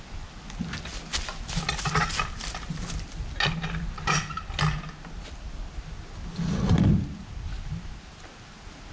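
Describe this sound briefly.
A maple log being levered up a plank ramp into a pickup bed with a steel cant hook.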